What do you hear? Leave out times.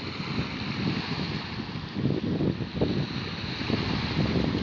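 Small waves washing in over a pebble beach.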